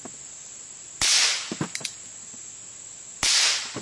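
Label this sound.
revolver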